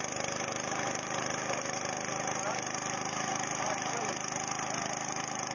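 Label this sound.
rototiller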